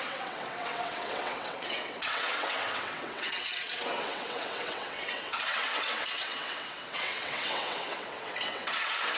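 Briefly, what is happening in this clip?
Semi-automatic screw and nut packing machine running.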